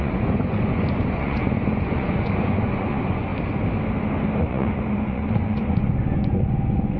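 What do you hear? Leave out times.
Steady rumble of wind buffeting the microphone and rain falling on floodwater, with a low steady hum running underneath and scattered small ticks.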